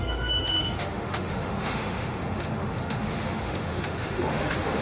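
Sharp metallic clicks, irregular and about one or two a second, as a ratcheting wrench turns a nut on a running-board linkage. They sit over a steady background of shop and building-site noise, and a high whine in it stops about a second in.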